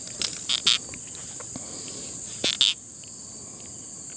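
Steady, high-pitched insect chorus. A few short rustles break through it about half a second in, just under a second in, and near three seconds in.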